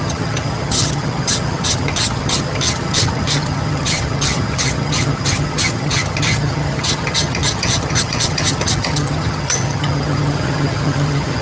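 Hand ratchet clicking in runs of short, sharp clicks as the last bolt holding the transfer case to the transmission is backed out, the clicks coming faster toward the end, with one sharper click about nine and a half seconds in. A steady low hum runs underneath.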